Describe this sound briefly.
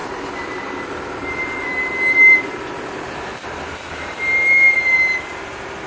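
Jeep Wrangler JK engine running as the Jeep backs out and pulls away at low speed.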